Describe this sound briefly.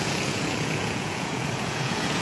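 Dense slow street traffic: motorcycle and vehicle engines running close by.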